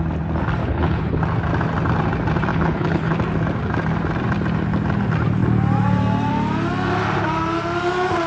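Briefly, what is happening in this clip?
Drag-racing engines at the strip: a steady low engine rumble.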